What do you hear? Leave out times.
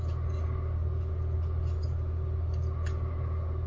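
Hobby knife blade nicking and scraping along the edge of a plastic model truck's bed side, cutting jagged rust-out notches: faint scattered small ticks and clicks, over a steady low hum.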